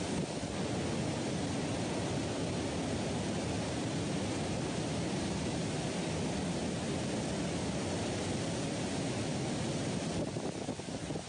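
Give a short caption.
Steady rushing noise with no distinct events, strongest in the low-to-middle range, like a fan or room hiss on the recording.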